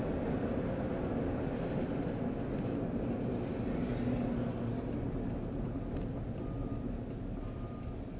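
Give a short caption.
Car interior noise while driving.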